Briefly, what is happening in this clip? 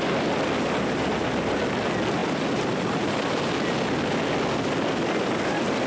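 Steady drone of a motor launch running at speed, mixed with wind buffeting the microphone.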